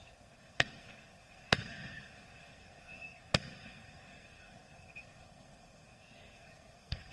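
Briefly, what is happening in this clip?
Distant aerial fireworks shells bursting.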